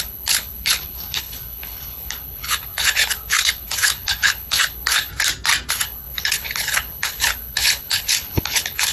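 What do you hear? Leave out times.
A hand tool clipping and cleaning tulsi twigs.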